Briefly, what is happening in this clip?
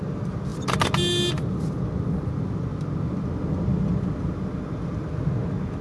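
Car driving on a highway, heard from inside the cabin.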